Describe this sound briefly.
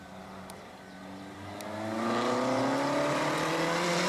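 Race-prepared Opel Corsa's engine accelerating hard and backing off again and again as it weaves through slalom cones, its pitch climbing and falling in repeated sweeps.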